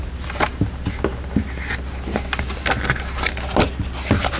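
Paper picture book being handled and opened, its thin cover and pages flexing and turning under the fingers, making scattered small clicks, taps and rustles. The sharpest tap comes a little before the end.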